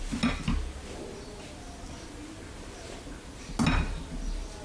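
Dishes clinking as a small glass bowl of gravy is handled among the plates: two sharp knocks, one about half a second in and a louder one near the end, with quiet handling noise between them.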